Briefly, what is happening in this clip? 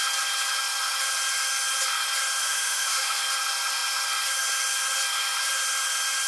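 Milling machine spindle running, with an end mill cutting a tooth slot into a metal dog-clutch blank: a steady, even whine with several held tones.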